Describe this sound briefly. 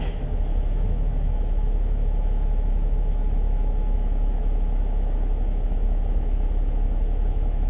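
Inside a moving KMB route bus: steady low engine and road rumble.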